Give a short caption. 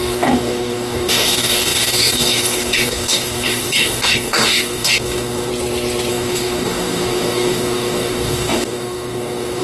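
Food sizzling in a hot pan as vegetables are added and stirred.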